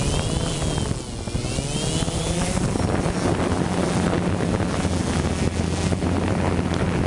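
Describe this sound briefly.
Small drone's electric motors and propellers: a steady whine at idle.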